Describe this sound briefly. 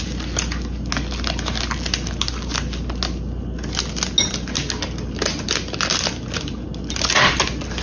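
A wrapper crinkled and torn open by hand.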